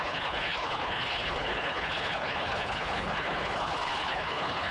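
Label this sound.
steam train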